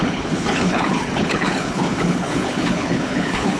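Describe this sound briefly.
A train of coaches hauled by LMS Ivatt Class 2MT 2-6-0 steam locomotive No. 46443 passing, its wheels clicking irregularly over the rail joints over a steady rumble.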